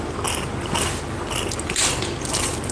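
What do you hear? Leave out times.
Macaques drinking milk through straws from small cartons.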